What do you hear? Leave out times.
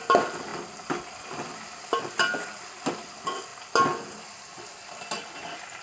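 A steel spoon stirring onions, green chillies and curry leaves frying in oil in an aluminium pot.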